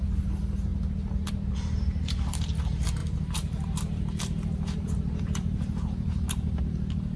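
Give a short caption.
A person chewing mouthfuls of boiled tiger prawn, with irregular mouth clicks throughout. A steady low hum runs underneath.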